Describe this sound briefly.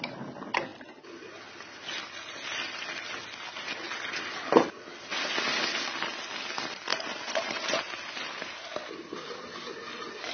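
Tomato slices sizzling in hot oil in a frying pan, with clinks of a spoon and spatula against the cookware.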